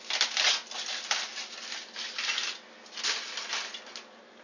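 Aluminum foil crinkling in irregular bursts as it is peeled and crumpled off a wrapped cell phone; it stops about four seconds in.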